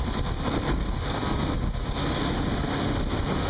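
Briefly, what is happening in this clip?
Honda 130 hp four-stroke outboard motor running steadily while the boat cruises, mixed with wind buffeting the microphone and the hull rushing through water.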